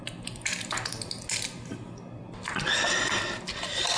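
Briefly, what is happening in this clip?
A spoon stirring and scraping egg custard, rice and ketchup in an earthenware ttukbaegi pot.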